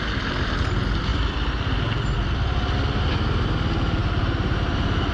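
Motor vehicle engines running with a steady, fast-pulsing low rumble as a loaded tipper truck pulls away ahead.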